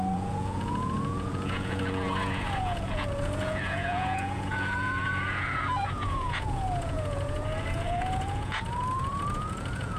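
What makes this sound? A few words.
siren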